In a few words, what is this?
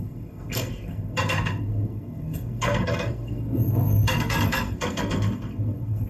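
clicks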